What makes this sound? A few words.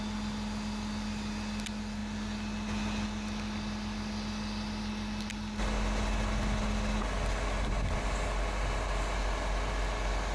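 crane engine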